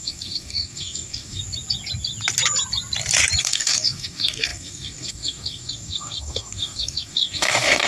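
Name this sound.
rustling leaves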